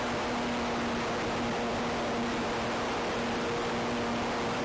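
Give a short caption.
Model plane's motor and propeller humming steadily under a loud, constant hiss of air and onboard audio.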